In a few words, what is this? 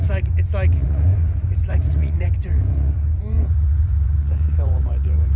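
car engine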